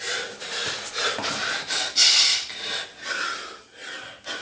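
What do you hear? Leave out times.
A young man crying hard.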